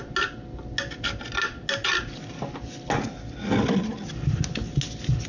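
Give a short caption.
A screwdriver blade scraping old gasket material off a boiler's metal burner plate, in runs of quick back-and-forth strokes with short pauses between them.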